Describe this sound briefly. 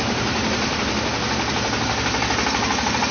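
Engine-powered paddy threshing machine running steadily: a constant low engine drone under a dense rushing noise from the threshing drum.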